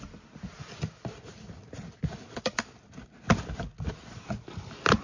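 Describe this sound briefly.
Packing tape being ripped off a cardboard shipping box.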